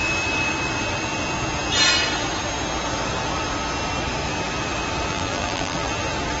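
Roll manipulator's DC-powered hydraulic clamp being switched open: a faint steady hum, with a brief ringing clack about two seconds in.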